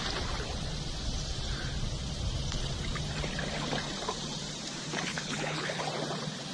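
Water trickling and splashing around a kayak as it is paddled, over a low steady rumble.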